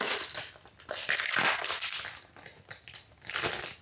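Foil wrapper of a Pokémon booster pack crinkling in several quick bursts as it is handled and torn open.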